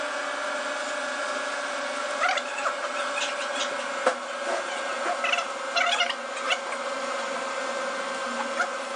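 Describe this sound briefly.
A steady motor hum with several fixed tones runs throughout.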